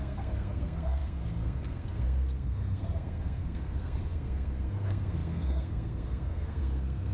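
Busy city-plaza ambience: passers-by talking in the crowd over a steady, uneven low rumble.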